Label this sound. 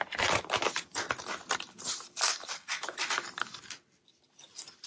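plastic bag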